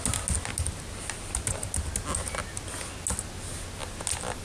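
Computer keyboard keys clicking as a word is typed: irregular keystrokes, with one louder click about three seconds in.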